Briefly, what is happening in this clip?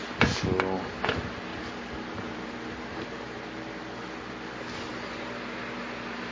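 A cotton buffing wheel being handled and fitted onto a bench grinder's shaft adapter.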